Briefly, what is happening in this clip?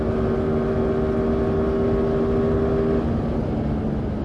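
Ducati Multistrada V4 Rally's V4 engine accelerating hard: its pitch climbs through the gears.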